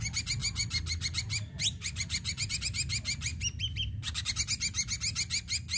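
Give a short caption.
Ashy drongo singing.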